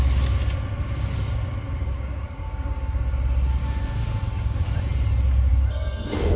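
Motorcycle engine running as the bike rides off, a steady low rumble. A brief rushing noise comes near the end.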